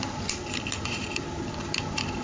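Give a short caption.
Steel hook pick clicking and scraping on the pins inside a Chateau C970 disc padlock's keyway, held under a tension wrench as the pins are lifted one by one.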